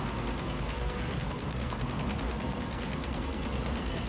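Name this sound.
television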